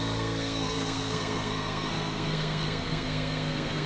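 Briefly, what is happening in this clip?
Chevrolet stock car's V8 engine running at steady high revs under load, heard from inside the cockpit.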